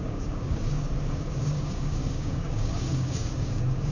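Inside an R46 subway car: a steady low rumble with a low hum and some faint hissing swishes.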